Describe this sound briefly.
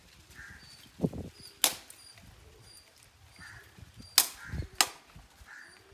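A knife striking a dried coconut held in the hand to crack open the shell: a series of sharp, irregular knocks, about seven or eight, some in quick pairs.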